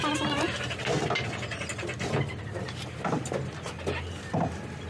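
Scattered short knocks and taps from hand work on wooden coop door frames, about five in all, with faint animal calls in the background.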